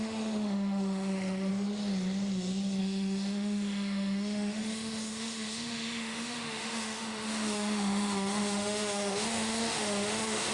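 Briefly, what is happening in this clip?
Case IH Pro Stock pulling tractor's diesel engine running flat out under load during a pull, one steady high engine note that wavers only slightly.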